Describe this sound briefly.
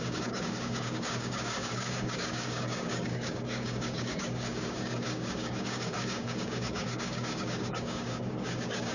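Watercolour paintbrush stroking quickly across paper: a faint, continuous scratchy rubbing of many short strokes, over a low steady hum.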